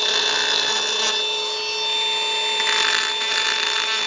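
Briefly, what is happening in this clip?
Handheld die grinder running at a steady high whine, its small bit grinding the inside of a steel rivet header's depression to smooth a sharp lip, with a rasp that comes and goes as the bit bears on the steel.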